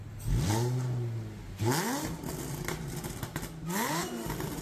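Supercharged 3.0-litre V6 of a 2012 Audi S4 (B8) revved from idle three times in a rev test, each rev rising quickly and dropping back to idle. It runs through new ECS Tuning downpipes and mid section with the stock rear mufflers.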